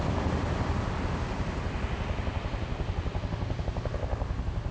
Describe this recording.
sound of the waves, Great wind and waves, sound of the Helicopter through, Zoom H2n MS+XY